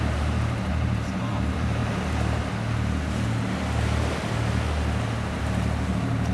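Motorboat's engine running steadily while under way, a low throb pulsing about twice a second, over a steady hiss of water rushing past the hull.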